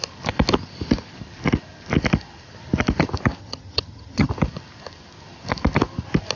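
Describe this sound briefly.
A stylus tapping and scraping on a tablet screen during handwriting: a run of small, sharp clicks in irregular clusters.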